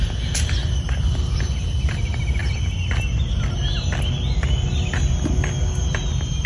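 Island ambience: insects keep up a steady high drone while birds give scattered short chirps, with a few sliding calls about three and a half seconds in, over a constant low rumble.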